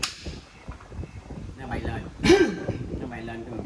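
A xiangqi piece set down on a wooden board with a sharp click about a quarter second in, followed by people's voices, loudest about halfway through.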